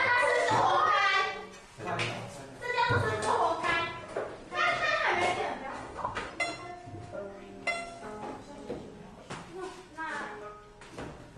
Pupils are for violin tuning, Zoom H6